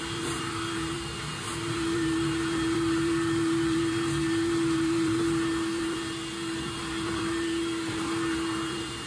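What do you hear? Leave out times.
Vacuum cleaner running in another room: a steady motor hum over a rushing hiss, wavering a little in loudness.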